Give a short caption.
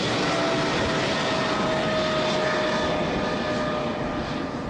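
Boeing 777-300ER's two GE90-115B turbofan engines at takeoff thrust, the jet noise building as the airliner rolls and lifts off.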